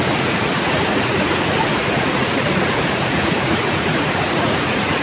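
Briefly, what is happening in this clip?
A steady rushing noise with no distinct events.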